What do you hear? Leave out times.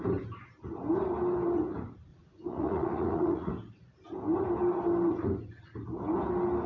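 Samsung washing machine agitating a load.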